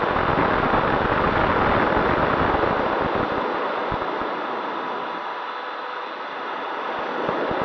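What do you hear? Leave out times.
Freewing F-86 Sabre RC jet's electric ducted fan whining over heavy wind rush and buffeting on its onboard camera's microphone in flight.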